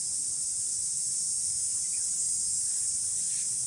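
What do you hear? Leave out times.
Steady high-pitched insect chorus, an even unbroken hiss, with a low rumble underneath.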